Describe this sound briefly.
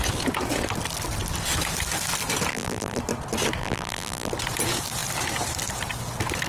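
Irregular crackling and crunching of tyres rolling slowly over rough dirt and dry weeds.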